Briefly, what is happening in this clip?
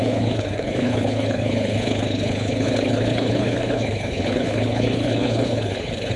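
Kymco MXU 500 quad bike's single-cylinder engine running steadily while riding, heard close up from the bike itself.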